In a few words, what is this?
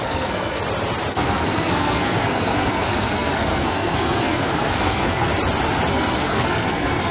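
river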